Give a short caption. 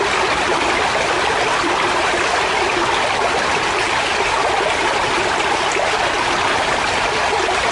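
Woodland stream flowing steadily.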